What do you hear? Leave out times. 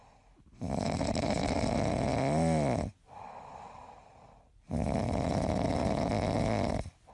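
Snoring, the sleeper apparently a pet.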